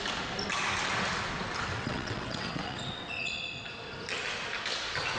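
Ball hockey play: sticks and the ball clacking and knocking on the concrete floor in quick irregular impacts, with a few brief high squeaks near the middle during a scramble in front of the net.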